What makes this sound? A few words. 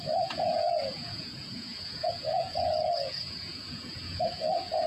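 dove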